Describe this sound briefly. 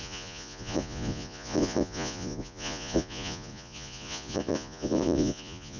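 Empty wire shopping trolley being pushed across a car park, its wheels rolling on the tarmac and the wire basket rattling.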